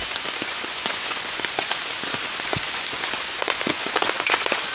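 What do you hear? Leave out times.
Steady rain with many individual drops pattering sharply, likely on the tarp and leaves.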